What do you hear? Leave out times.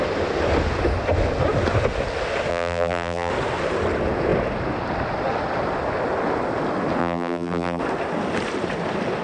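Whitewater rushing and splashing around a surfboard riding a broken wave, with wind buffeting the microphone.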